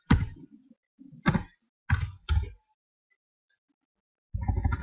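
Laptop keyboard keys being typed: a few separate keystrokes, a pause, then a quick run of keystrokes near the end.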